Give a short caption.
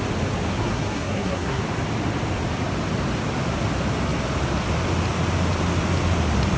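River rapids rushing over rocks.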